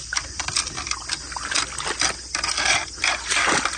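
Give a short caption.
Dip net being swept and scooped through shallow water in a concrete ditch: repeated splashing and scraping through water, mud and debris.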